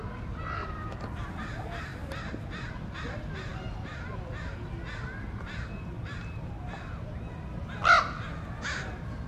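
Crows cawing: a quick run of short, harsh caws, then one much louder caw past the middle followed by slower caws.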